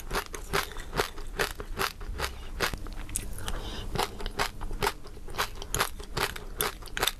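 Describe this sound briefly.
Close-up eating sounds: crisp seeds mixed into thick yogurt being bitten and chewed, a dense, continuous run of small crunches.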